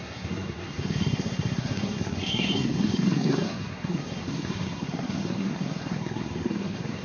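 Motorcycle engine running with a rapid low pulsing beat. It swells louder for a couple of seconds from about half a second in, drops back abruptly, then runs on steadily.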